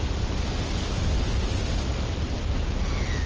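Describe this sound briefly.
Wind buffeting the microphone: a steady low rumble.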